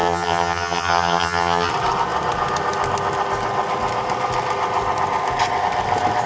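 HO-scale model train running along the track: the steady whir of the motor and gearing, with a fine regular rattle of the wheels on the rails, picked up close by a camera riding on the train.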